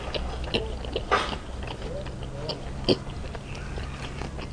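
Close-up chewing and biting of Adjarian khachapuri, soft bread with cheese and egg: moist mouth sounds with scattered small clicks, the sharpest about three seconds in, over a steady low hum.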